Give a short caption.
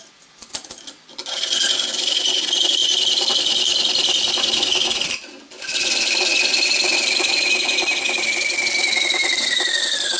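Piercing saw cutting thin sheet metal held in a vise: a fast, steady, high rasping of the fine blade's strokes, broken by a few short pauses.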